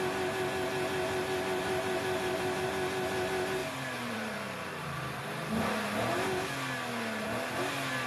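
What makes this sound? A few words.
truck engine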